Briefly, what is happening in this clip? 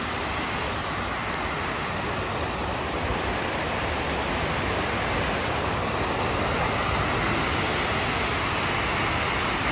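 Steady rushing of the 9/11 Memorial reflecting pool's waterfalls, water falling in sheets down the granite walls into the pool.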